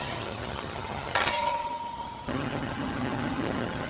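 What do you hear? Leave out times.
Shipboard sound during an underway replenishment at sea: a steady mix of rushing noise and low machinery hum from the ships and the transfer rig, changing abruptly at several cuts.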